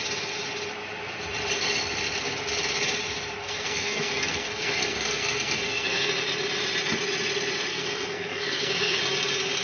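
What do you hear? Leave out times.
Wood lathe running with a steady hum as a hand-held turning tool cuts a long spinning wooden blank, giving a continuous scraping hiss of wood being shaved. The cutting noise eases off briefly several times as the tool lifts from the wood.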